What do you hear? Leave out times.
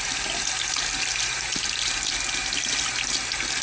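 Tap water running steadily into a small basin sink while hands are scrubbed under the stream.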